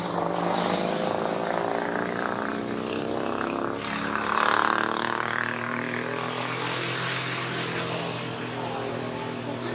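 A steady engine drone made of many even tones that holds its pitch throughout, swelling briefly about four and a half seconds in.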